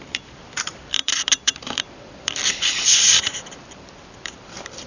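Footsteps pushing through dry undergrowth: a quick run of sharp twig snaps, with branches and leaves rustling about three seconds in.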